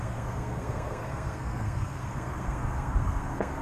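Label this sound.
wind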